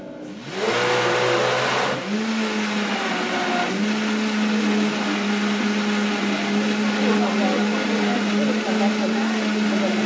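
High-powered countertop blender running on a green smoothie: the motor spins up in the first second, steps up in speed about two seconds in, then runs steadily at high speed while a tamper pushes the thick mix down.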